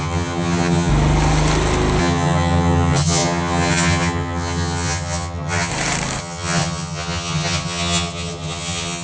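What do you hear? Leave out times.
A woven plastic sack and its inner plastic bag crinkling and rustling as they are cut and pulled open.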